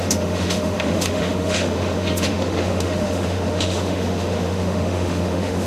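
A steady low machine hum, with scattered faint crackles and clicks as gloved fingers pry seeds from a halved pomegranate.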